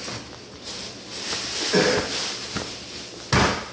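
A meat cleaver chops once, hard, through a piece of iguana meat into a plastic cutting board about three and a half seconds in, after soft rustling of gloved hands handling the meat.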